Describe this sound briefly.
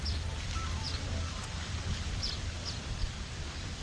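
Wind rumbling on the microphone over a steady hiss of open-air street ambience.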